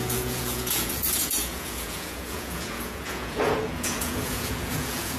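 Light metallic clinks and rattles of a wire dog cage and its floor grate: a quick cluster about half a second in and another clink near the middle.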